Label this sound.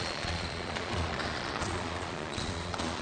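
basketball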